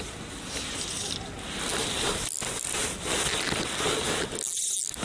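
Rustling and rubbing handling noise with wind on the microphone, with scattered scrapes and clicks, growing louder about one and a half seconds in.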